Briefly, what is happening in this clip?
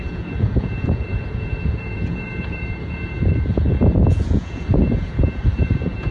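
A GO Transit commuter train approaching along the line.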